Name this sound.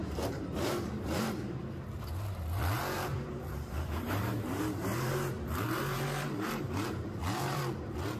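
monster truck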